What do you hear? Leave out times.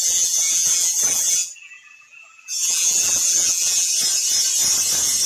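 Blacksmith's steel tools clanking and knocking against red-hot iron and an anvil as the bar is levered around a bending jig.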